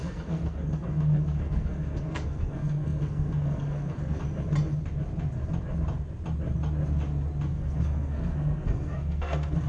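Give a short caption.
Vintage Glasgow Corporation Tramways electric tram running along its street track: a steady low rumble and hum, with occasional clicks and knocks.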